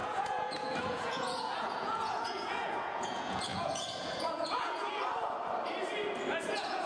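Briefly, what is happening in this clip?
Spectators talking in an echoing school gym, with a basketball bouncing on the hardwood court.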